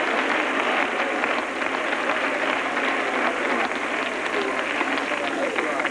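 Congregation applauding: many hands clapping at once in a dense, even patter that eases slightly toward the end.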